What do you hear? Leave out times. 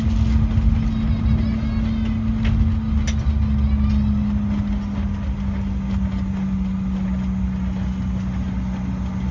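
Cabin noise of a Bombardier CRJ1000 rolling out on the runway after landing: the rear-mounted turbofan engines' steady drone over a deep rumble.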